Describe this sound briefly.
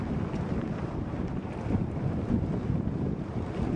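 Wind buffeting the microphone of a helmet-mounted camcorder on a fast bike ride over a grassy dirt trail, a steady low rushing that grows a little louder as it goes on.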